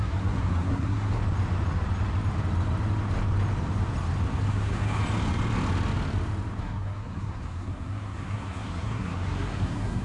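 Auto-rickshaw running through city traffic, heard from inside its passenger cab: a steady low engine hum under road and traffic noise, which eases a little past the middle.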